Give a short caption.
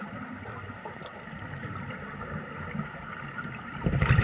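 Underwater sound of a scuba dive.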